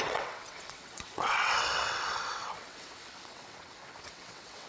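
A drinking bowl set down on the wooden table with a couple of sharp knocks. A second later comes a loud, breathy exhale lasting about a second, the satisfied gasp after a swig of makgeolli.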